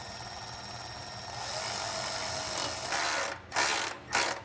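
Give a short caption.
Cordless electric ratchet tightening worm-drive hose clamps around an exhaust pipe.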